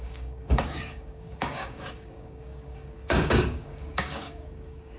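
Chef's knife knocking and clinking against a frying pan as chopped onion is scraped into it: four sharp knocks, the loudest about three seconds in.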